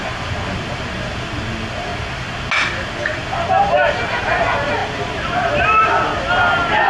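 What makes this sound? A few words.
baseball bat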